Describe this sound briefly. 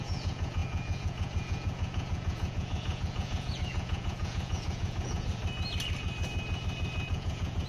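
A small engine idling steadily with a fast, even low chugging, like a motorcycle left running nearby.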